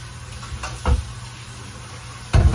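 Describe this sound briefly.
Kitchen faucet running a steady stream into a metal sink while squash is rinsed in a pan, with several knocks and clunks of the pan against the sink.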